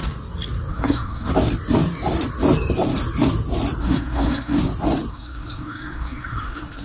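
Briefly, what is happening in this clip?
Stone roller knocking and scraping on a flat grinding stone (ammikallu) as garlic, ginger and spices are crushed into a paste, in a quick irregular run of knocks.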